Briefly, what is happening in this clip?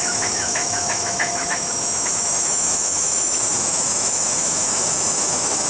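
Steady, high-pitched chorus of summer insects, such as crickets.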